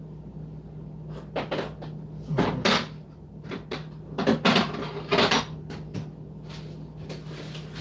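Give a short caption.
Kitchen rummaging: cupboard-type doors and containers being handled, heard as four groups of knocks and clunks.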